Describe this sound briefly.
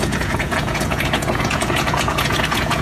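Thick mung bean stew simmering in a stainless-steel pot: faint, rapid ticking and popping of bubbles at the surface.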